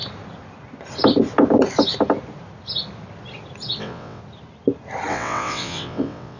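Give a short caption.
Whiteboard being wiped and drawn on with a dry-erase marker.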